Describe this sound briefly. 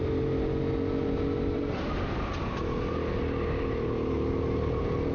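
Kart engine running hard, heard onboard close to the driver.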